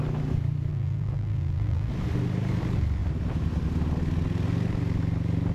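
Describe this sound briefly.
CFMoto 400NK motorcycle's parallel-twin engine running under way, its pitch climbing and dropping several times as the rider accelerates and eases off, over steady wind rush on the microphone.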